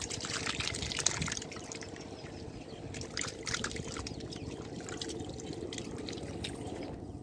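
Hands sloshing and squelching through shallow muddy water while feeling in the mud for fish: a steady run of small wet splashes and slaps, thinning out near the end.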